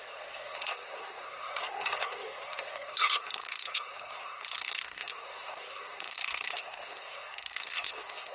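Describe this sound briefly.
Irregular sharp metal taps and clicks, with short rasping bursts between them, from hand tools on a French-built Ford flathead V8. The valves being tapped are two that are stuck open.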